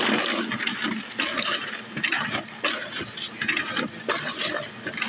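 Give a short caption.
Paper rustling and crinkling in an uneven, continuous stream, with many short crackles, as sketchbook pages are handled and turned.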